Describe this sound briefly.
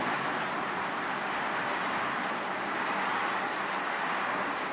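Wind-driven rain shower: a steady hiss of rain and wind that swells gently, with a few faint drops ticking over it.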